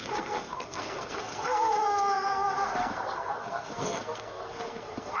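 German Shepherd dog whining: one long whine of about two seconds that falls slightly in pitch, then a shorter, wavering whine near the end.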